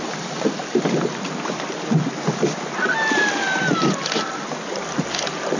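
River water lapping and splashing, with wind on the microphone and scattered short knocks. A brief falling whistle about three seconds in.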